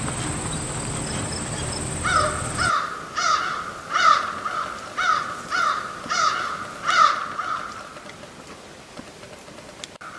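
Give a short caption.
A crow cawing repeatedly.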